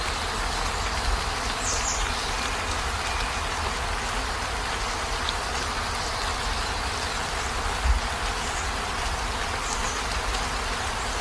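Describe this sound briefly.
Steady heavy rain, a dense even hiss over a deep low rumble.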